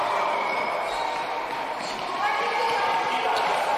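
Futsal ball being kicked and bouncing on a wooden sports-hall floor, with players and spectators calling out in the large hall.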